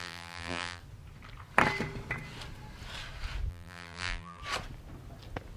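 A metal aerosol can and applicator gun handled on a concrete slab: short hisses and several small clicks, with one sharp metallic clink just before two seconds in.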